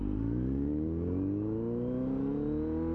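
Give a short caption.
Kawasaki Z900's 948 cc inline-four engine pulling hard under acceleration.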